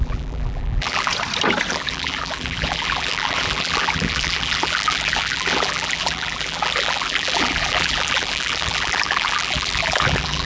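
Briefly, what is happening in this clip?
Wind buffeting the microphone, with water lapping against a small wooden boat on choppy water.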